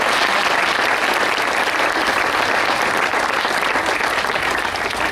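Crowd applauding: many people clapping steadily.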